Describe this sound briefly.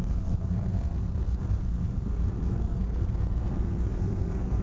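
Cabin noise of an Embraer E-190 jet airliner landing, heard from a window seat over the wing: steady jet engine drone and airflow rumble with a thin engine whine. Past the midpoint the whine slowly drops in pitch.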